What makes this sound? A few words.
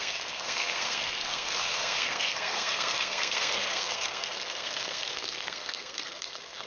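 caramel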